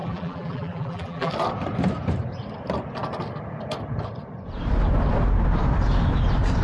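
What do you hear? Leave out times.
Refuelling at a petrol pump: scattered clicks and knocks of the fuel nozzle and filler cap over a low background.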